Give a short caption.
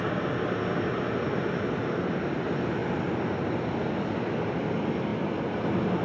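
Jet aircraft engines running steadily.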